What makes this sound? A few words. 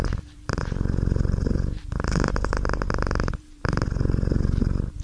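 cat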